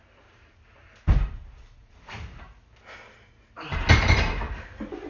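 Loaded barbell on a home weight bench clanking against the metal uprights during a bench-press set. There is a sharp clank about a second in, a lighter knock after it, and a louder, longer clatter a little before the end.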